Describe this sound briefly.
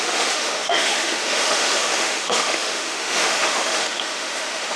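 Pasta in tomato sauce sizzling in a frying pan while a wooden spoon stirs it and knocks against the pan.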